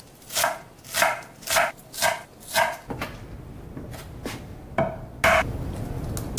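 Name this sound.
kitchen knife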